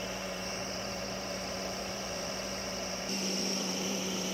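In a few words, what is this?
backhoe engine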